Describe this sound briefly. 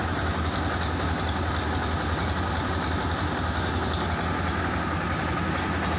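Engine-driven mobile rice hulling machine running steadily, a constant mechanical drone with an even engine pulse as grain is milled.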